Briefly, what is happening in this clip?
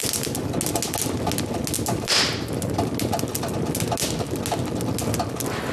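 Wood fire crackling in a fireplace insert: quiet, irregular sharp pops and snaps.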